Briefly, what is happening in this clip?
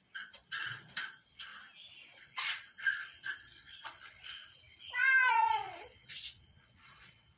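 Domestic cats meowing.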